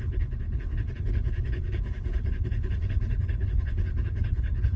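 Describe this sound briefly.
Nursing mother dog panting steadily over a continuous low rumble.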